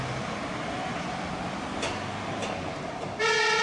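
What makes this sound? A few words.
emergency vehicle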